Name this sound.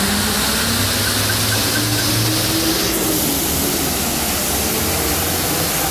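fountain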